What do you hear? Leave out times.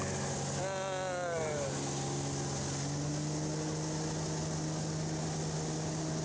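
Motorboat engine running steadily at towing speed, its pitch shifting slightly a couple of times, over the rush of wind and water spray from the wake.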